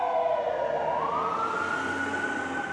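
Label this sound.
siren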